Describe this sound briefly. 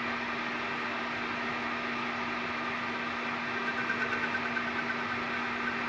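Metal lathe running without cutting at 495 rpm, its motor and gear drive spinning the chuck and workpiece.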